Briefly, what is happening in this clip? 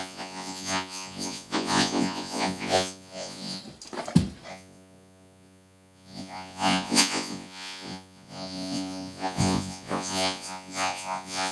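English bulldog growling as it plays with and mouths a red rubber Kong toy, with many sharp clicks and knocks.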